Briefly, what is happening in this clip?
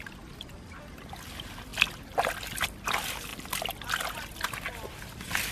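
Hands sloshing and splashing in a shallow hole of muddy water. It starts fairly quietly.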